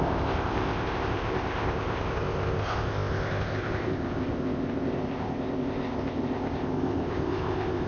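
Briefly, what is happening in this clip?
Late model stock cars racing on a short oval, their V8 engines running hard.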